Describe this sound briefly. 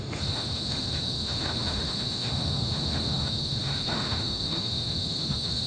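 Small electric air pump inflating an air mattress.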